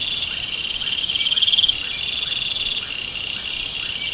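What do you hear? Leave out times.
Night insects, crickets, chirping in a steady high, pulsing chorus.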